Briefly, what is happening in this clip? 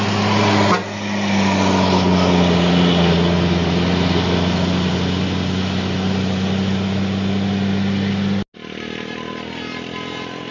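Large tour-bus diesel engines pulling up a steep grade as coaches pass close by.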